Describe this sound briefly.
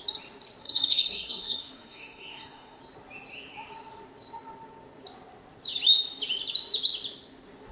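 European robin singing.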